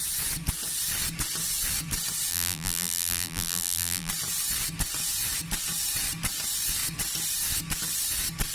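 PVC shrink-capsule making machine running: a steady hiss over a regular mechanical clicking, about two clicks a second, with a low pulsing hum.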